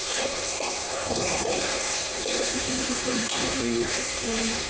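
Steel spatula stirring chicken frying in oil in an aluminium pot: a steady sizzle with sharp scrapes and clinks of the spatula against the pot about once a second.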